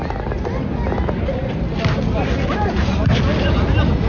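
Volleyball being struck by hand twice: a sharp slap about halfway through, then a louder one about three quarters in, as in a serve and its reception. A murmur of crowd voices runs underneath.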